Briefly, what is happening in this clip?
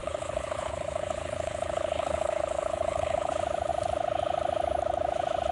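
Sendaren hummer on a large flying kite, tuned for the 'Dompeng' sound.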